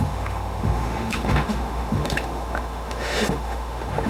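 Close-up chewing of a mouthful of spicy noodles, with small wet mouth clicks, and a short slurp of a noodle strand about three seconds in.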